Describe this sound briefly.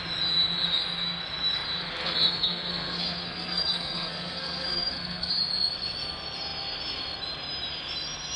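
Loaded covered hopper cars of a freight grain train rolling past, their steel wheels squealing in a high, wavering screech over steady rolling noise.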